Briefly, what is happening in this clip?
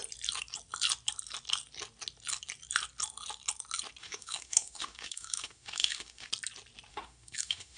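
Close-miked biting and chewing of a fried pizza-flavoured cheese ball: a run of short clicks and mouth smacks.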